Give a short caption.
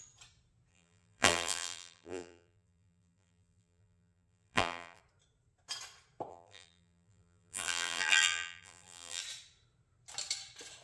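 High-heeled shoes stamping on and crushing a red plastic model Chrysler 300B: a string of separate cracks, snaps and clinks of breaking plastic, with heels knocking on a concrete floor.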